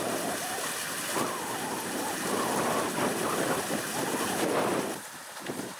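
Creek water rushing and splashing through a culvert into the intake hood of a Hydrobine water-powered pump, as a gusty noise. It turns noticeably quieter about four and a half seconds in.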